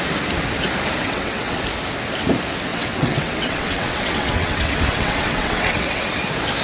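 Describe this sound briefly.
Steady rain falling on garden foliage, with occasional louder drops splashing close by.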